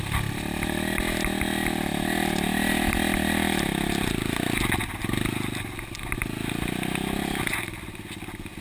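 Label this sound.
motorcycle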